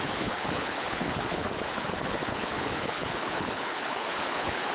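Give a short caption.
Turbulent glacial meltwater river rushing over rocks and through rapids, a steady, unbroken rush of water.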